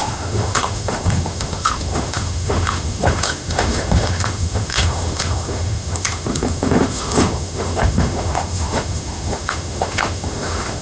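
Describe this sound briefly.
Close-miked eating: a man chewing steamed momos dipped in chilli chutney, with frequent, irregular sharp mouth clicks and smacks.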